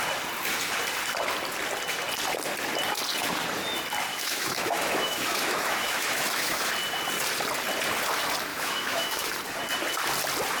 Moyeuvre-Grande, France - Asphyxiant gas in the mine
Exploring a district in the underground mine where asphyxiant gas level is high. We have some Drager gas detectors. At 2:50 mn, the first detector is shouting, telling us it's dangerous. There's not enough oxygen (16% oxygen, this is 50% the oxygen you need in a normal level, and very too much carbon dioxide). We are going more far than dangerous, that's why it's shouting hardly during all the recording. In fact, we try to reach some stairs, written on the map, in aim to climb to an upper level. It's not very distant from the tunnel where we are. It would means a better air, because carbon dioxide is heavier than air. Unfortunately, the stairs are too far for us, going there would means to reach a district where oxygen level is 14%. This kind of level causes death within 5 to 10 minuts, no more. It means we encountered a defeat and we can't explore an entiere district where there's an enormous stone crusher (written on the map as a gigantic machine).
14 January, ~09:00